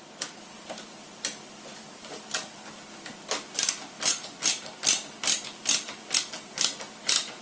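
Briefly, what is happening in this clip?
Small plastic and metal parts and hand tools of an RC truck kit being handled and fitted on a workbench: irregular sharp clicks and taps, coming in clusters, over a faint steady hum.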